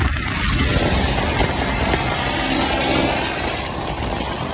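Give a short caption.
Diesel tractor engines running, mixed with tyre and wind noise, heard from a car driving alongside tractors pulling trailers.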